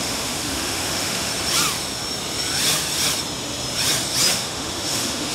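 FPV quadcopter hovering on 3D-printed eight-blade OCTOblade propeller hubs with DalProp folding blades: a steady faint whir with a thin high whine. From about one and a half seconds in, the prop noise swells briefly about six times.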